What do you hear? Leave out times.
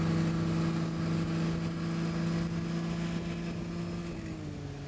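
Motorboat engine running steadily at speed.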